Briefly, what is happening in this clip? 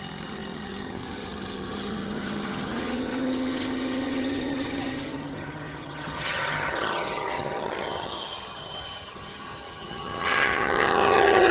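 Supercharged YS 91 FZ four-stroke glow engine of a radio-controlled P-51 Mustang racer model at full throttle, making several fast low passes: the engine note rises and falls with each pass.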